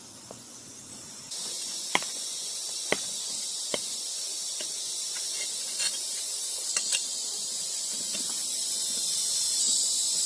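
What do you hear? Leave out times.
Steady high-pitched hiss with a few faint clicks, jumping abruptly louder or softer several times.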